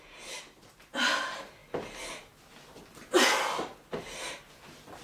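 Hard, breathy exhalations from a person exercising. About five short puffs, roughly one a second, as she works through burpees.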